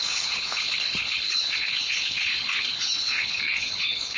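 A steady, high insect trill like crickets, with short repeated pulses beneath it and a few brief bird chirps.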